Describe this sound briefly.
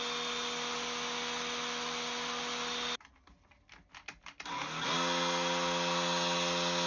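Cordless drill held in a vise running steadily, spinning a wire wheel brush against a rusty ratchet screwdriver's spiral shaft and small steel parts to strip the rust.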